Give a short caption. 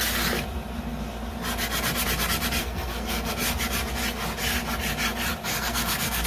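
Soft chalk pastel rubbed on paper in a steady run of quick scratchy back-and-forth strokes, with fingers working the pastel into the paper.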